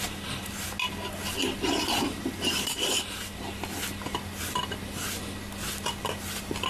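A FURminator deshedding tool drawn in strokes through a cat's fur, with light scraping and scattered sharp clicks and clinks, the loudest about two and a half seconds in.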